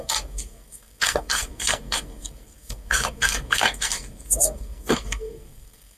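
A deck of tarot cards shuffled by hand and squared: a dozen or so soft, irregular clicks and snaps of card edges.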